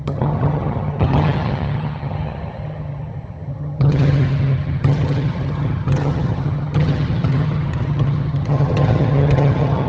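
A basketball being dribbled on a gym floor: separate sharp bounces, a couple in the first half and then about one a second from about halfway in, each with an echo in the large hall.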